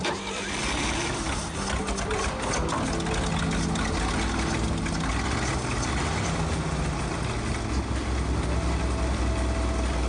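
Dodge Power Wagon's flathead six-cylinder engine starting about half a second in, then running steadily.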